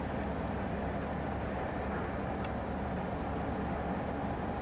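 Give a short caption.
IAR 330 Puma helicopter's main rotor and twin turboshaft engines running in low flight, a steady mechanical drone.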